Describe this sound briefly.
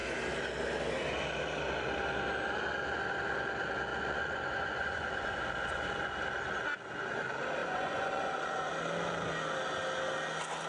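Radio-controlled scale Liebherr 944 excavator running: a steady mechanical whine from its motors and hydraulics, with the pitch shifting as the boom and tracks move.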